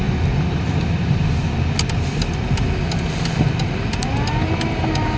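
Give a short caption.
Vehicle engine and road rumble heard from inside the cab while driving slowly.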